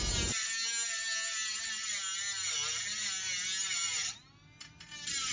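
Small handheld cordless power tool buzzing as it cuts through the bike's metal folding-stand bracket, its pitch wavering under load. It cuts out for about a second near the end, then starts again.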